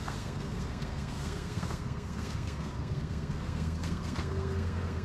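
Steady low machine hum with scattered light clicks and rustles.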